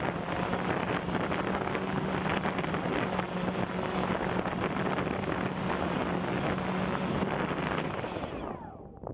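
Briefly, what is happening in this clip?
Quadcopter drone's motors and propellers buzzing steadily.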